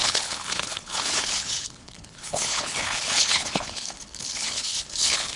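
Cucumber leaves and vines rustling and crackling as a hand pushes through them, in uneven surges with a short lull about halfway through.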